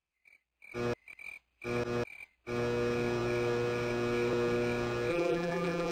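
Neon sign flickering on: a few faint electrical blips, then stuttering bursts of buzz as the tubes sputter, settling about two and a half seconds in into a steady electrical hum.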